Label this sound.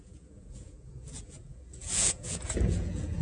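vehicle engine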